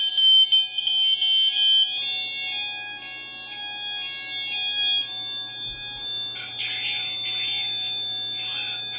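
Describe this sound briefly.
AICO RadioLink smoke alarm sounding on test: a loud, high-pitched, rapidly pulsing alarm tone.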